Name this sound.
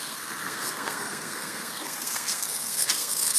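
hose spray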